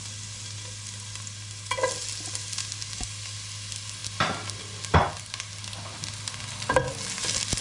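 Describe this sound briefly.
Chopped garlic sizzling in hot oil in a stainless steel pot.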